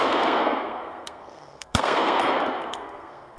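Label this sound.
pistol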